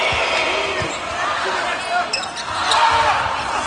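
A volleyball being struck by hand during a rally, heard as a few sharp slaps over steady arena crowd noise. The last hit, near the end, is the loudest.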